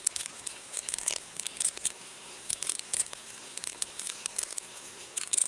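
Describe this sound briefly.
A multi-tool cutting and working through the thin metal wall of a tin can to open a feed door for a hobo stove: a dense, irregular run of small scratching clicks and crunches, with sharper flurries at several points.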